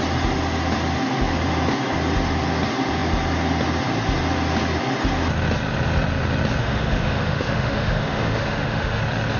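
Slipform concrete paver's diesel engine running steadily, a constant machinery hum with no break, its tone shifting slightly about halfway through.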